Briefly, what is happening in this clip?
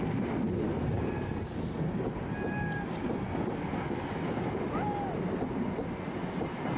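Train of First Great Western buffet coaches rolling past close by. The wheels clatter over the rail joints, and the running gear gives many short, high squeals.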